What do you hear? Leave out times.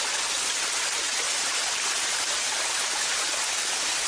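Water of a small river spilling over a low rocky ledge and churning below: a steady, hissing rush of splashing water, mostly high-pitched with little low rumble.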